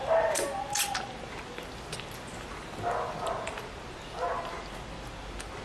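Five-day-old toy poodle puppy giving a few short, faint squeaks and whimpers during bottle feeding, with two sharp clicks about half a second in.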